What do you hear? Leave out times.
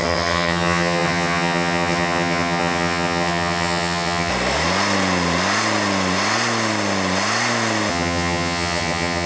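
Citroën DS3's 1.6 e-HDi four-cylinder turbo-diesel revved with a turbo pipe open: the revs climb and hold.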